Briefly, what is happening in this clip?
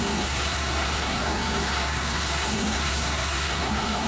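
Tormach PCNC mill's spindle running steadily with an end mill cutting a channel in a fiberglass rifle stock: a steady hiss over a low hum.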